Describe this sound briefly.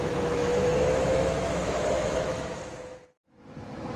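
Intercity coach buses' diesel engines and exhausts running loud as the buses pull away, with road traffic, in four short takes split by abrupt cuts. The first take is a Mercedes-Benz OH 1626 coach. A held tone rides over the engine noise in places.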